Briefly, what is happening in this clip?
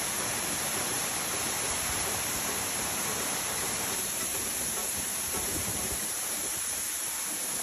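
Waterfall.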